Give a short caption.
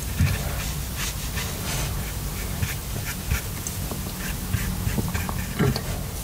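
Paintbrush dabbing thick gouache onto cardboard.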